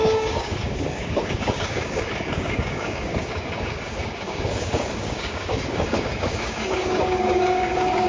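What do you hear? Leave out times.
Horn of an ALCO diesel locomotive, sounded over the steady rumble and clatter of an express train running through without stopping.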